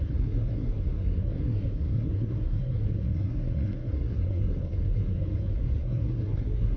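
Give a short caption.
Cabin noise of a Boeing 777-300ER on final approach, heard from a window seat beside the wing: a steady low rumble of airflow and its GE90-115B engines at approach power, with a steady droning hum above it.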